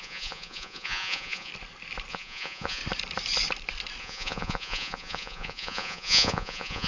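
Trek Superfly mountain bike rattling down a rocky trail: tyres crunching over stones with frequent sharp knocks and clatter from the bike, over a steady hiss. The clatter gets rougher and louder about three and a half seconds in and again near the end.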